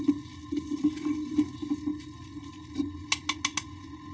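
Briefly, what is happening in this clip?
Chicken keema cooking in water in a metal pot.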